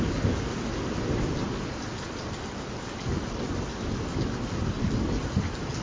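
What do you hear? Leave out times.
Steady rain falling on a surface.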